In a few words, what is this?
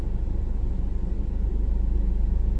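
car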